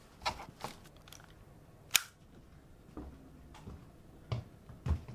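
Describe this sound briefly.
A run of sharp metallic clicks and knocks from a SIG Sauer P220 pistol being handled.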